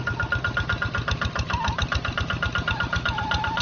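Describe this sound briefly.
The single-cylinder diesel engine of a two-wheel hand tractor chugging steadily in a fast, even rhythm. It is under load as its cage wheels and plow work through a high mud ridge in a wet paddy field.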